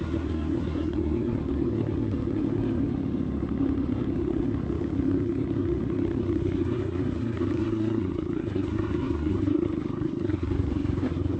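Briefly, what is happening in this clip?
Shineray 250cc STXE motorcycle engine running steadily.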